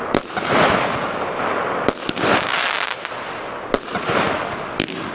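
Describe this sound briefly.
A 19-shot, 30 mm consumer fireworks battery (cake) firing in sequence.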